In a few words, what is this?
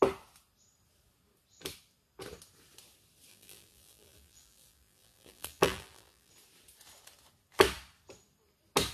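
chopping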